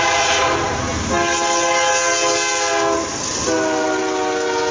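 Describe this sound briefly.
Diesel freight locomotive's air horn sounding three long blasts as the lead unit passes.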